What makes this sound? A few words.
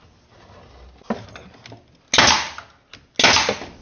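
staple gun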